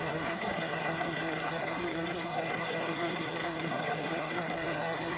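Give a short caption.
Truck-mounted borewell drilling rig running steadily, its engine and drilling machinery making a loud, continuous mechanical drone with several held tones.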